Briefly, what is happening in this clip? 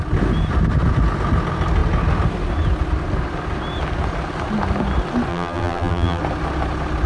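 Wind buffeting the microphone, giving an uneven low rumble that swells in gusts, with a safari vehicle's engine running underneath.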